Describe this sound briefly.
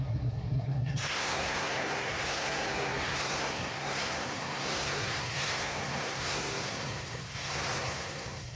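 Hot oil in a large cast-iron kazan over a wood fire erupting into a loud hiss as liquid hits it, throwing up a cloud of steam.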